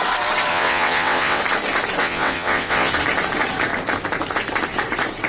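Audience applauding, a dense patter of many hands clapping that thins out and dies away near the end.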